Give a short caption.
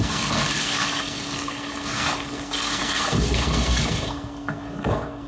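Kitchen faucet with a pull-down sprayer running into the sink during hand dishwashing.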